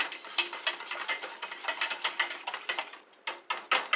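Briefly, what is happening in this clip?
Wire whisk beating in a small metal saucepan of milk-and-flour cream sauce: fast runs of clinking strokes in two long spells, with scattered lighter clinks between.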